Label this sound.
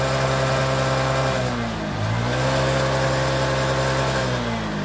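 moped engine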